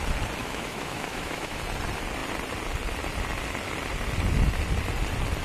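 Heavy rain heard from inside a car: a steady noise of rain falling on the car, with a low rumble swelling about four seconds in.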